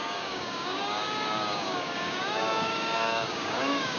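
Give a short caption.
A power tool's motor running.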